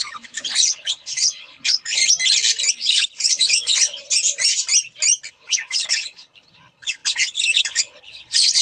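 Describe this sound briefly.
Budgerigars chattering continuously in rapid, high-pitched calls.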